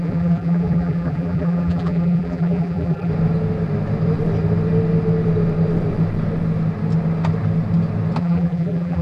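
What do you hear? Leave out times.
Green-and-yellow John Deere tractor's diesel engine running steadily under load, heard from inside the cab as a constant low drone.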